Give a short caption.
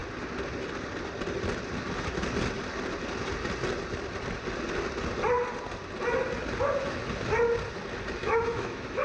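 Lionel Standard Gauge model train running along its track, a steady rumble and rattle of its wheels and motor heard close up from aboard the train.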